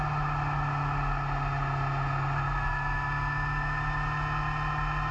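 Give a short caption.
BMW S1000R's inline-four engine running at road speed over a steady rush of wind and road noise.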